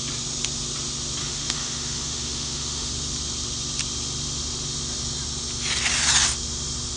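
3M blue painter's tape pulled off the roll with one short rip about five and a half seconds in, over a steady low hum and a few light ticks.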